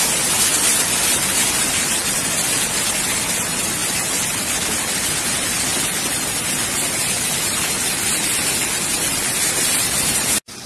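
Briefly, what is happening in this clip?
Loud, steady rushing roar of a torrential flash flood in a river.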